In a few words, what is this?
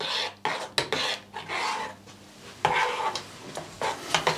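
spoon stirring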